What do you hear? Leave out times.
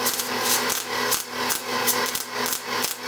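MIG welder arc crackling and sizzling as a nut is welded onto a steel plate ground clear of its zinc coating.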